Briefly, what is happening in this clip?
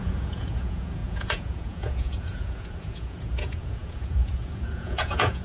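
Hand tool scraping and clicking against the laptop's case while battery cells and adhesive are pried and peeled up. Scattered light scratches include a couple of sharper clicks, over a low steady hum.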